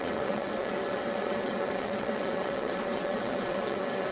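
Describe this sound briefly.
Turret milling machine running with a boring head in the spindle, boring out a hole in a valve-gear part: a steady motor-and-spindle whine with cutting noise.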